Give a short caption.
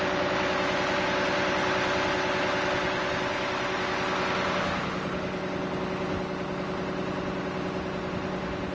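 Tractor engine running steadily while a slurry tanker is emptied through a pipe into a concrete slurry store.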